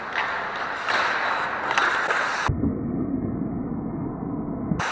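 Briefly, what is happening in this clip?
Ice hockey play right in front of the goal: skate blades carving and scraping the ice, with frequent sharp clacks of sticks and puck.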